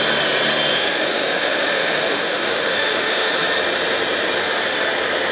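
TICHOP TPS-140BL-B cordless plunge saw running at full speed, its blade plunged into a wooden board and cutting along a guide rail, one side of a square cut-out in the middle of the board. Loud and steady throughout.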